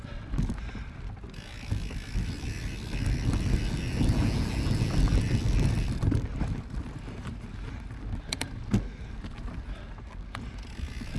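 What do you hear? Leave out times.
Mountain bike being ridden: wind rumbling on the microphone over the bike's rolling noise, swelling and easing, with scattered clicks and rattles.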